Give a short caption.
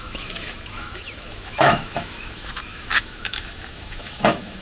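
Knife cutting through raw pumpkin, with irregular sharp clicks and knocks.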